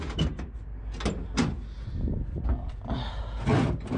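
Aluminium diamond-plate truck-bed toolbox being opened and a hand rummaging through nylon ratchet straps, their metal ratchet buckles clicking and clanking, with a louder rustle and clatter about two and a half seconds in, over a steady low rumble.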